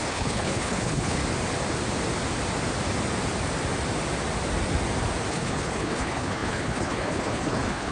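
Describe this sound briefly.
Floodwater rushing across pavement in a steady, even wash of noise.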